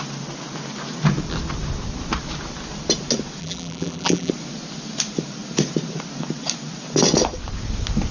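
Steel upholstery shears snipping and trimming cover material around a sun visor: a string of sharp metallic clicks a second or so apart, with a louder clatter a little past six and a half seconds in as the shears are set down on the bench.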